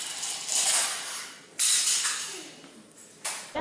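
Small 3D-printed plastic cart rattling as it runs down a toy roller coaster track built from thin sticks. The clatter builds over the first two seconds and then comes in a sudden louder burst that fades, with a shorter one near the end.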